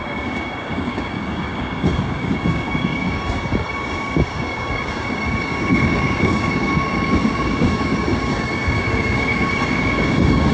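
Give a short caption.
Queensland Rail train running on the track: a rumble of wheels and running gear under a steady whine.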